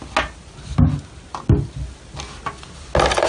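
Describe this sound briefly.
Unboxing handling noises: irregular knocks and clicks as a portable speaker and its accessories are set down on a wooden table, mixed with short bouts of rustling packaging.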